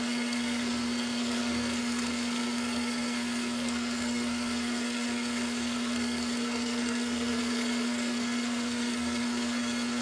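Metal lathe running with a steady, even hum while a turning tool takes a facing cut across the end of a metal bar.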